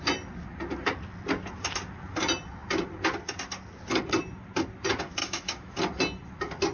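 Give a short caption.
Flatbed trailer strap winch being ratcheted tight with a curved steel winch bar: repeated sharp metallic clicks and clanks as the ratchet turns and the bar works in the winch, in quick irregular runs. A steady low hum runs underneath.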